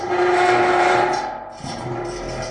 Contact mic on metal chair 3
Contact mic on metal chair 1
metal, contact-mic, scratch